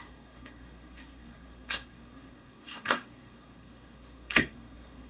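Baseball trading cards being flipped one at a time through a hand-held stack. It gives a few faint, short snaps of card stock, about one every second.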